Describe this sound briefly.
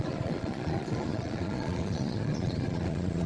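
Busy street traffic: motorcycle and auto-rickshaw engines running and passing close by, over a steady urban din.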